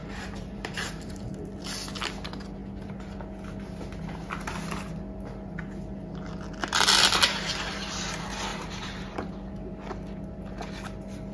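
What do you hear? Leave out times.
Plastic cake collar strip crinkling and rustling as it is peeled away from the side of a set cake.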